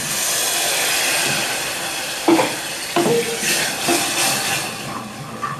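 A splash of water poured into a hot pan of tomato-paste sauce frying in margarine, setting off a loud sizzle that settles into a steadier frying hiss. A wooden spoon stirs the sauce, knocking against the pan a couple of times.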